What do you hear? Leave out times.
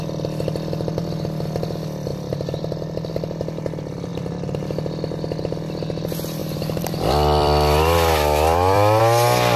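Stihl brush cutter engine running at high revs.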